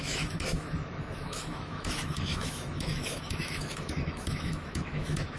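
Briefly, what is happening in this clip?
Irregular sharp taps and light scratches of a pen writing on a tablet, over a steady low hum.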